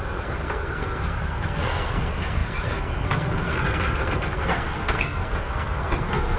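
Herzog gravel train's hopper cars rolling slowly past: a steady low rumble with scattered clanks and clicks from the wheels and cars.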